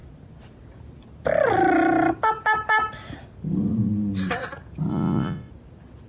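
Puppies play-fighting: a drawn-out whiny yowl falling in pitch, then three quick, sharp high yips, the loudest sounds, then two low growls in the second half.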